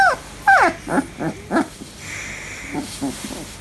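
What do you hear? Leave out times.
Three-week-old Labrador Retriever puppy whimpering.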